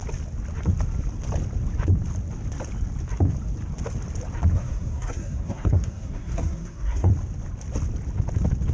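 Surfski being paddled hard: the blade of a wing paddle splashes in on each stroke, with a low thump about every second and a quarter, over water rushing along the hull and wind on the microphone.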